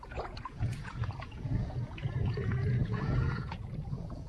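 Spinning reel being cranked to bring in a hooked crappie, a faint whirring from its gears with small clicks, over wind rumbling on the microphone.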